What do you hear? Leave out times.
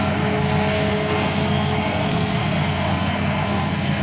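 Hitachi Zaxis hydraulic excavator's diesel engine running steadily as it digs the ditch.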